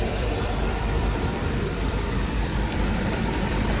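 Gas-fired medical waste incinerator running: its burner, blower fan and scrubber give a steady even noise with a low rumble underneath.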